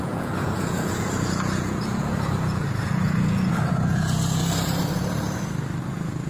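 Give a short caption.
A motor vehicle passing.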